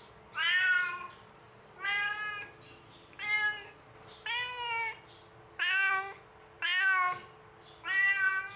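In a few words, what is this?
cat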